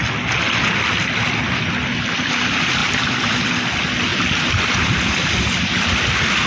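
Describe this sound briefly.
Wind over a lake: a steady rushing wash of wind and rippling water, with wind rumbling on the microphone.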